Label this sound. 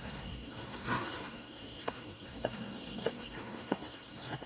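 electric motor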